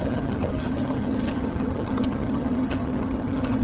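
Poker chips clicking softly and irregularly as they are handled at the table, over a steady low hum.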